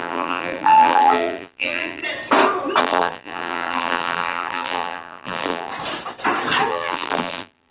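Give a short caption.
Dishes and kitchen containers clattering and knocking as they are handled and put away into a refrigerator.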